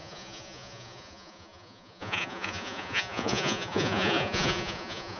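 BMX bikes hitting street handrails and landing on pavement. About two seconds in, after a quieter stretch, a quick run of sharp knocks and metal clatter begins, then a low rumble of rolling tyres.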